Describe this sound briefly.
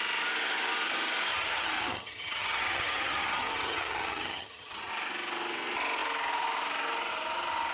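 Woodturning on a lathe.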